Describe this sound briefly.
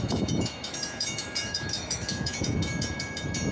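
The tail end of a freight train rumbles past a grade crossing.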